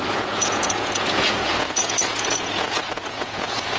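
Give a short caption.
Light metallic jingling and clicking, with some rustling handling noise.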